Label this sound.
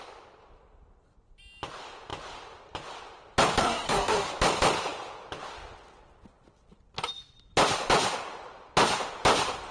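pistol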